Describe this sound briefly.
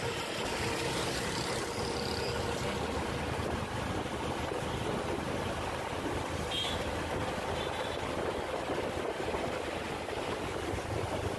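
Busy city street traffic: motor vehicle engines running steadily.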